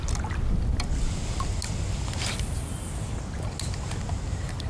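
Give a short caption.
Water sloshing and splashing around the legs of someone wading through shallow saltwater, with scattered small splashes and clicks over a low wind rumble on the microphone.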